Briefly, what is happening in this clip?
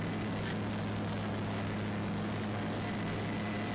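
Helicopter engine and rotor noise, very loud and unbroken.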